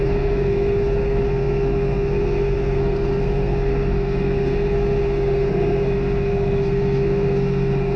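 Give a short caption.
New Holland farm tractor's diesel engine running at a constant speed while tilling, a steady hum with one strong even tone that does not change.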